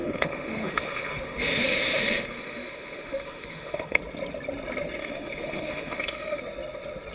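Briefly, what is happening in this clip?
Underwater scuba breathing through a regulator.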